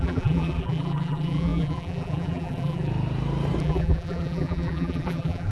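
Motor scooter engine running steadily while riding.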